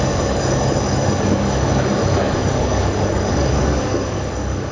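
Hakone Ropeway gondola running out of Ubako station, heard from inside the cabin: a steady mechanical rumble with a low hum and a faint high whine, easing slightly near the end.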